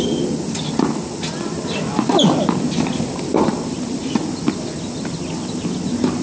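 Tennis balls knocking on the court: bounces and racket hits among light footsteps, the two loudest knocks about two and three seconds in.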